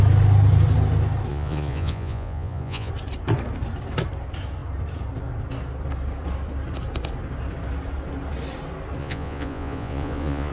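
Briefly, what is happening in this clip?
Handling sounds of phone repair.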